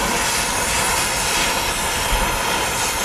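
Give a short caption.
Brazing torch flame hissing steadily while heating the compressor's brazed line joints to unsweat them, with nitrogen flowing through the lines.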